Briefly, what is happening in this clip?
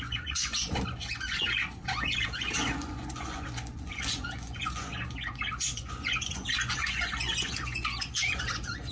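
Budgerigars chirping and squawking in short, scattered calls, with a few soft thumps.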